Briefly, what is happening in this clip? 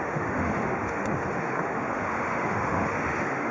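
Steady hiss of distant road traffic at a snowbound crossroads, with faint scattered ticks on top.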